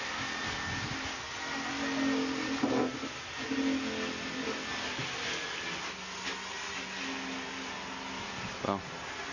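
Steady mechanical background noise with a thin, constant high whine, like a motor running, under faint distant voices, with a couple of light clicks.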